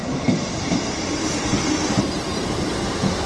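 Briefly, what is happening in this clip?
Northern Class 158 diesel multiple unit running close past on the platform road.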